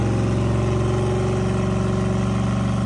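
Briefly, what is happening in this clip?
6.0-litre LS V8 in a Dodge D100 pickup running on a chassis dyno.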